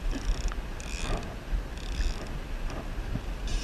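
Fly reel's click-and-pawl drag ratcheting in several short spells while a hooked steelhead pulls against a bent spey rod.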